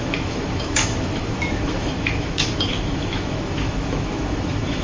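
Metal fork clicking and scraping against a white ceramic bowl while twirling fettuccine alfredo: a scatter of light, irregular clicks, the sharpest about a second in, over a steady faint room hum.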